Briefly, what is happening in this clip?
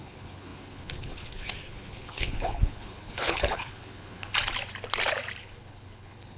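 A small hooked jack pike splashing at the water surface as it is reeled in, in about five short bursts.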